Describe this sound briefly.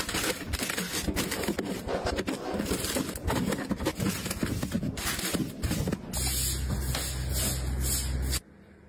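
Household handling sounds.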